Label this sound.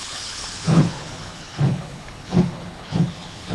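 steam locomotive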